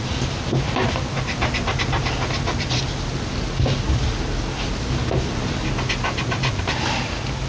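Graphite pencil shading on paper: two runs of quick back-and-forth scratching strokes, with a few knocks.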